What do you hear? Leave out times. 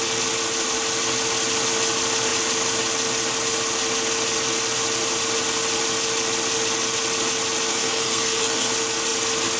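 Mini lathe running steadily while an end mill in its chuck mills a slot along an aluminium bar: a constant machine hum with a steady mid-pitched tone and a high whine over the noise of the cut.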